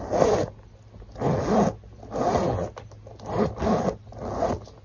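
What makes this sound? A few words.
zipper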